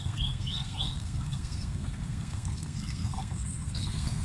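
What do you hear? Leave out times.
Running creek water with a steady low rush.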